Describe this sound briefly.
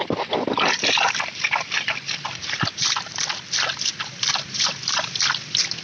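Hands splashing and squelching through shallow muddy water and soft mud while groping for fish.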